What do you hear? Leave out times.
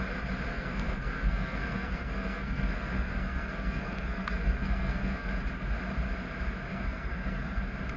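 Triumph Tiger 955i motorcycle's inline-triple engine running steadily at cruising speed, with wind rumbling heavily on the on-bike camera's microphone.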